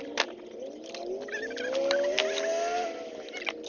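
A motor engine hums in the background, dipping in pitch and then rising steadily for a couple of seconds before settling back to an even tone near the end. Sharp clicks and knocks from wood and debris being handled come throughout, the loudest just under half a second in.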